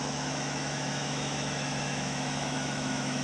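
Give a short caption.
Kubota BX25 compact tractor's three-cylinder diesel engine running steadily as the tractor-loader-backhoe is driven.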